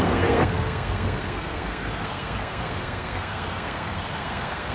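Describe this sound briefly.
Outdoor night ambience: a steady low rumble like distant traffic.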